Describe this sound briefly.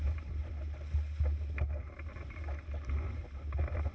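RS300 sailing dinghy's hull running fast through short chop.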